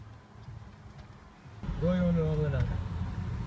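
A quiet stretch with a few faint ticks. About one and a half seconds in, the sound cuts to inside a car: low engine and road rumble, and a loud, drawn-out shouted voice falling in pitch.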